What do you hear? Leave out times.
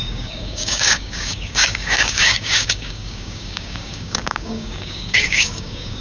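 Katla fish being scaled and cut on a bonti, a curved blade fixed upright.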